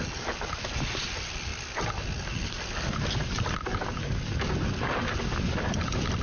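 Mountain bike rolling over a rough trail: wind buffeting the microphone as a continuous low rumble, with frequent short rattles and knocks from the bike over the ground.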